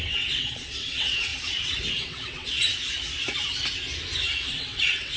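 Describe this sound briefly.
Budgerigars chattering, with a steady stream of quick chirps and warbles all the way through.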